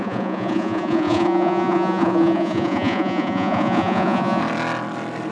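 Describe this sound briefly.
Pro Truck race trucks' engines running at racing speed around an oval.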